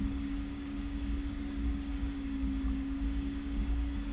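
Piper Cheyenne II's Pratt & Whitney PT6A turboprop engines running at taxi power, heard from inside the cockpit. A steady drone with one constant tone over a low rumble.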